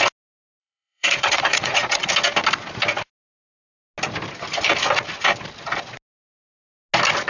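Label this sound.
metal parts handling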